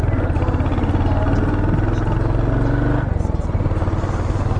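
Royal Enfield Hunter 350's single-cylinder engine running at low speed with an even beat of exhaust pulses. The engine note drops a little about three seconds in.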